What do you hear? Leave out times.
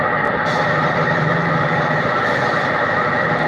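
Air spray gun spraying PU clear sealer, a steady, unbroken hiss and whine of compressed air.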